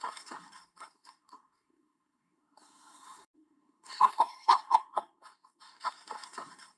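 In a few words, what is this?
snoring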